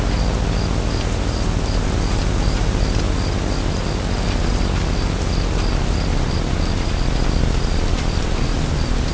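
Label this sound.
background noise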